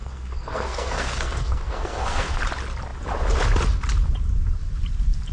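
Wind rumbling on the microphone, with three swells of swishing and splashing as a crawfish lift net on a long pole is pushed and lifted through shallow, weedy marsh water.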